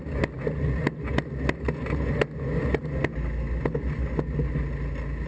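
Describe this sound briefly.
An autograss racing Mini's engine running at low revs, heard from inside the caged cab as the car rolls slowly over rough ground. The bodywork and cage give irregular knocks and rattles throughout.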